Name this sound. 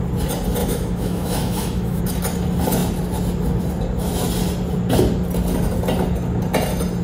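metal parts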